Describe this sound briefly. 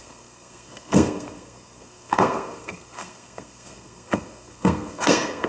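Exterior door handle of a 2015 Chevrolet Silverado being fitted into the door: a few sharp clicks and knocks as it is slid in and clipped into place.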